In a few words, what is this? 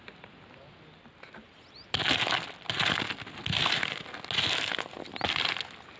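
rock pick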